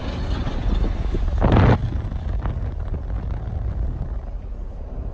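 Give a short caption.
Steady road and engine rumble of a car driving, heard from inside the cabin.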